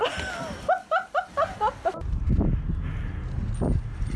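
A person's voice crying out, then a burst of quick, high-pitched laughter. About halfway through it cuts abruptly to a low rumbling noise with a few sharp clicks.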